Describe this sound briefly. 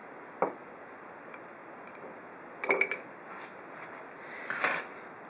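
Glass graduated cylinder clinking and rattling against a tiled bench as it is swirled to dissolve copper sulfate and tartaric acid in water. Scattered single clinks.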